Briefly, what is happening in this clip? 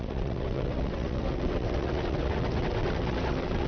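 Sport bike engine running at speed, its revs rising and falling several times as it rides through the bends, over a constant rush of wind and road noise.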